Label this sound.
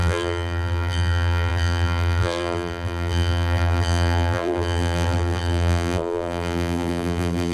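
commuter train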